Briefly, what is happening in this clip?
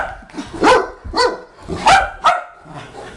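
A Parson Russell Terrier and a Saint Bernard play-fighting.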